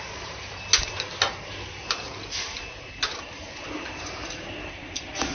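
A handful of sharp clicks and taps at irregular intervals, about five in all, over a steady low background.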